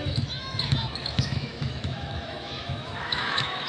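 Basketball bouncing on a hardwood arena court as it is dribbled up the floor, over the steady background noise of an arena crowd, with scattered short knocks.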